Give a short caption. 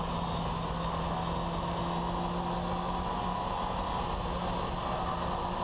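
VW Fun Cup race car's engine heard from inside the cockpit, pulling under load with road and wind noise.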